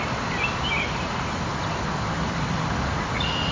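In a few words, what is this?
ambient noise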